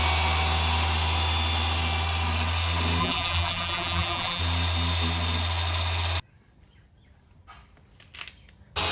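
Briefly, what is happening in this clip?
Rupes dual-action polisher with a foam pad running at a steady speed while polishing car paint. It runs in two long stretches, each cutting off suddenly, with quiet in between and after.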